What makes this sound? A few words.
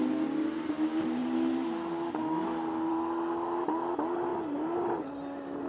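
drag motorcycle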